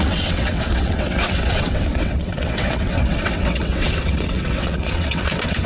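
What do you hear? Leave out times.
Chewing a sandwich, with small scattered mouth clicks, over a steady low hum in a car cabin.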